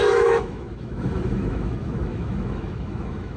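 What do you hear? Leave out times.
Pacific National NR-class diesel-electric locomotives, four coupled together, hauling a container freight train through a level crossing.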